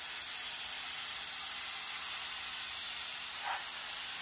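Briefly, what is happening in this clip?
High-pressure water jet from a pressure washer wand spraying steadily onto carpeted car floor mats, a continuous hiss.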